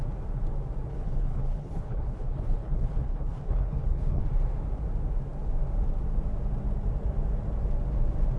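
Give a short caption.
Cabin noise of a Mitsubishi L200 pickup on the move: its 2.5-litre DI-D four-cylinder turbodiesel running under a steady low road and tyre rumble.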